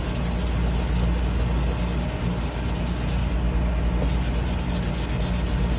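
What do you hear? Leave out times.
Felt-tip marker scratching across paper in steady back-and-forth colouring strokes as a shape is filled in.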